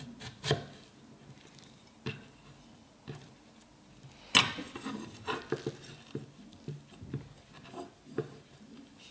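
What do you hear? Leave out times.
Bunka kitchen knife slicing an onion on a wooden cutting board.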